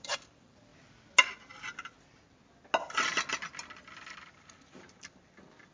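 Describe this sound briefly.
Clattering of a stainless steel cooking pot and utensils.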